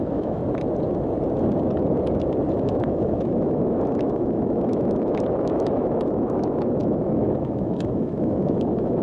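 Wind buffeting the camera microphone: a steady, loud rumbling noise, with scattered light ticks throughout.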